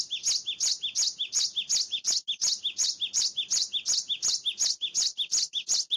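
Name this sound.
tit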